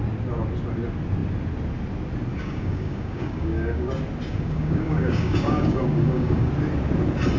neoscenes: workers at the Argyll Cut
18 November 2009, 09:10